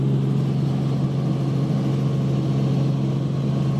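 Helicopter engine and rotor drone heard inside the cabin in flight: a steady, loud low hum with a constant hiss above it.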